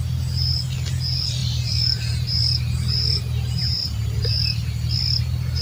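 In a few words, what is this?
cricket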